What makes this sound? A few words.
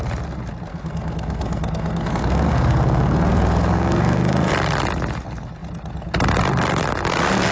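motorcycle engine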